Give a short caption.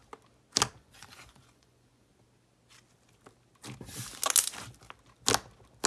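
Thick slime being pressed and stretched by hand, giving sticky clicks and pops.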